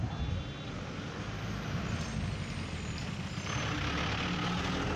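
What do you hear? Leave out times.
Street traffic, with motorcycle and other vehicle engines running steadily.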